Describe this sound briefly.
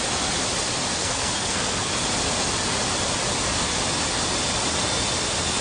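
Steady rushing noise of wind and jet engines inside a C-17 cargo hold, with the paratroop door open in flight.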